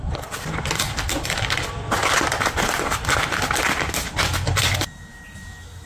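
Baking parchment paper crinkling and crackling as it is peeled away from a baked cheesecake. The crackles stop suddenly about four and a half seconds in.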